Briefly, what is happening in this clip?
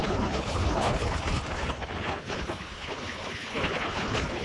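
Hurricane wind gusting hard and buffeting the microphone, with heavy rain; the low rumble surges and eases with each gust.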